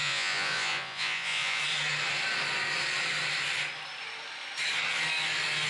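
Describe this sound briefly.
Angle grinder grinding the steel stair railing with a harsh, high grinding noise over a steady motor hum.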